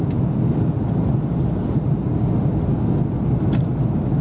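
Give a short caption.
Steady engine and airflow noise inside the cabin of an Airbus A330-300 climbing after takeoff, from its General Electric CF6-80E1 turbofans. The sound is strongest in the low range.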